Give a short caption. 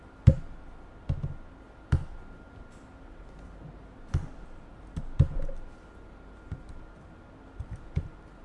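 Computer keyboard keystrokes.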